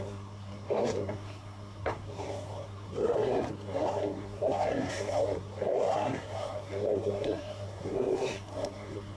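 Wooden spoon stirring thick semolina halwa in a nonstick pan: repeated scraping and squelching strokes, about one or two a second, as the halwa thickens. A sharp knock of the spoon against the pan about two seconds in.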